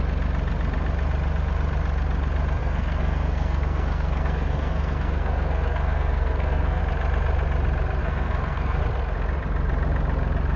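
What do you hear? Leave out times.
Tractor engine running steadily as the tractor drives across rough grassland.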